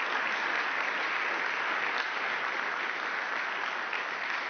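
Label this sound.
audience applause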